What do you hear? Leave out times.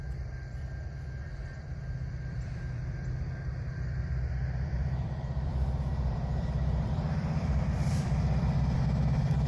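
GO Transit commuter train passing at speed.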